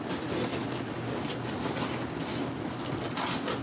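Paper banknotes and a small cardboard box being handled: quiet rustling and light scraping as bundles of bills are pressed down into the box and its flaps are folded over, with a short run of cardboard crinkles near the end.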